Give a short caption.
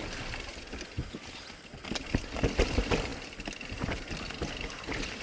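Mountain bike riding down a rough dirt trail: tyres rolling over dirt and rock, with the bike rattling and knocking unevenly over bumps and a few louder hits.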